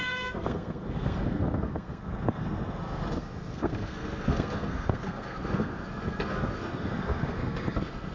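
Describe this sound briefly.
Steady road and wind noise from a moving vehicle.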